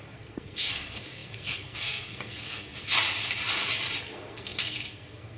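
Hands handling a stainless-steel electric kettle as noodles and masala are put in: several short scratchy, rustling noises, the longest a little over two and a half seconds in, over a steady low hum.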